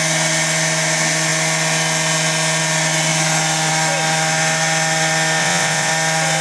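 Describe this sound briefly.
Petrol engine, four-blade main rotor and Fenestron tail fan of a large radio-controlled scale Dauphin model helicopter in flight: a steady high mechanical whine over a low rotor drone.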